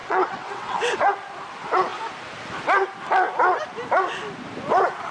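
Dogs barking and yipping excitedly at play: a quick run of short, high, yelping barks, about two a second.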